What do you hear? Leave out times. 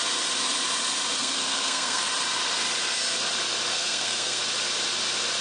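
Coote 72-inch belt grinder running with a hardened CPM154 stainless knife blade pressed against the belt on the contact wheel: a steady, even hiss of abrasive grinding the steel bevel over the machine's hum.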